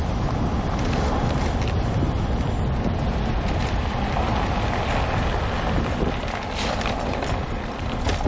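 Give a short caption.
Steady running rumble of a homemade all-wheel-drive off-road mobility scooter travelling along a trail, with wind buffeting the microphone.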